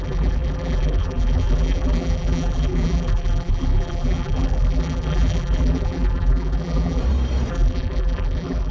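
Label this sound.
vehicle engine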